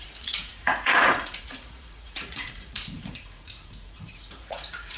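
Potatoes being cut and peeled by hand at a kitchen counter: scattered light clicks and taps of knife and peeler on the cutting board and bowls, with one louder clatter about a second in.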